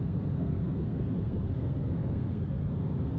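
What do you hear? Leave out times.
Small motorcycle engine revving up, its pitch rising.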